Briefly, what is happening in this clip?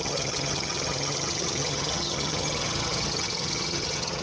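2010 Volkswagen Polo TSI petrol engine idling steadily while warm, at about 660 rpm, with a fast, even ticking over the idle.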